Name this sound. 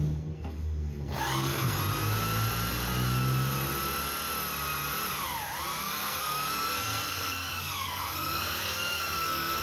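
electric drill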